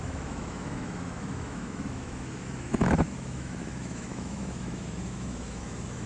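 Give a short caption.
Steady hum of road traffic.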